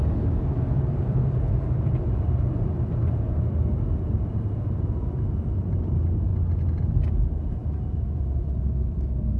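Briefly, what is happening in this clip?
Citroën C4 Lounge's turbocharged 1.6 THP four-cylinder, run without its paper air filter element, accelerating from a standstill with the automatic gearbox in D.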